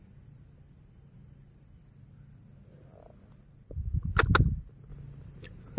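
A quiet wait, then a short loud scuffle with two sharp clicks about four and a half seconds in as an eel strikes and tugs the bait on its line into its burrow.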